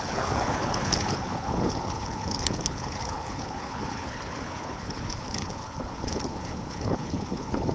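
Wind rushing over the microphone of a bicycle-mounted camera, with road noise from the bike rolling along. A couple of sharp clicks come about three seconds in, and more knocks from bumps come near the end.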